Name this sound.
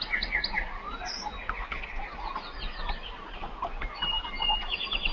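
birdsong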